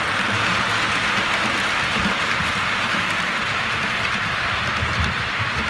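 Model railway freight train, a locomotive hauling container wagons, rolling along the track: a steady rushing noise of wheels on rail with light irregular knocks, slowly getting quieter as the train moves away.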